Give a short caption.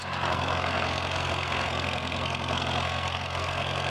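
Massey-Harris 333 row-crop tractor engine running steadily, its note shifting a few times as the tractor drives off across the field and back.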